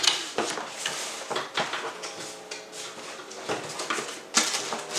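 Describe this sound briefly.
Cardboard box handled on a countertop: irregular scraping, rustling and knocking as the carton is turned, tipped over and its flaps opened.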